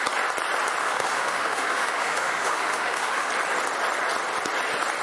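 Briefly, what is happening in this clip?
Audience applauding, starting suddenly just after the opening and going on steadily.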